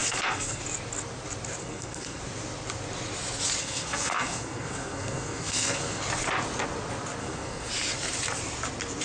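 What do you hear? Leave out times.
Comic book pages being turned and smoothed flat by hand.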